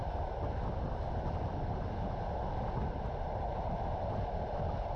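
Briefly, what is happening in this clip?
Passenger train coach running along the track at speed, a steady rolling rumble of its wheels on the rails heard from inside the coach.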